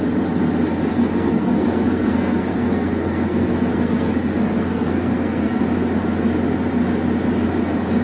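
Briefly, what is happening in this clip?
Steady hum of a ship's onboard machinery and ventilation.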